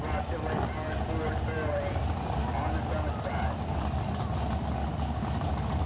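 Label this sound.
car engine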